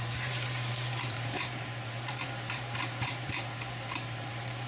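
About a dozen faint, irregular light clicks over a steady low hum, the clicks stopping about four seconds in.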